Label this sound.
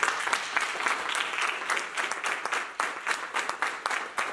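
audience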